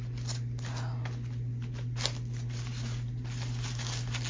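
Soft, intermittent rustling of a fabric drawstring dust bag being handled as its cord is untied and the bag opened, over a steady low hum.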